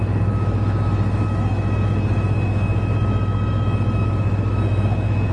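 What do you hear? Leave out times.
Parked Airbus A320 airliner running on the apron: a loud, steady low hum with several high whining tones held level throughout.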